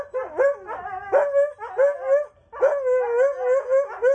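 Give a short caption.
Several huskies howling.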